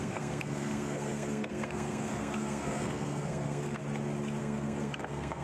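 Twin-shaft shredder with hooked cutter discs grinding up a rubber tire: a steady hum from the drive under continuous crunching and tearing, with occasional sharp cracks.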